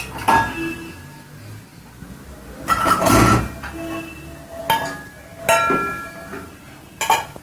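Stainless steel bowls clinking and knocking against other steel utensils and the wire rack of a dishwasher as they are lifted out and handled, about five separate clinks with short metallic ringing, the loudest clatter about two and a half seconds in.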